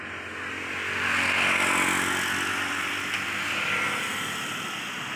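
A motor vehicle's engine passing by: a steady hum that swells to its loudest about one and a half seconds in and then slowly fades.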